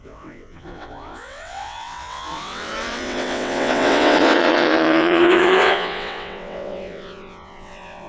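Radio-controlled model plane's propeller motor, a whine rising steadily in pitch and loudness over a few seconds, then cutting off abruptly about six seconds in. Steady lower tones carry on after.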